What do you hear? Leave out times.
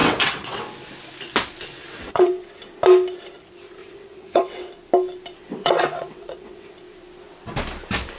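Scrambled eggs sizzling in a steel pot on a camp stove while being stirred and scraped with a wooden spoon.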